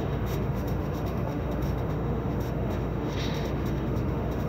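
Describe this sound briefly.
Yellow wooden pencil sketching on a sheet of paper: faint scratchy strokes.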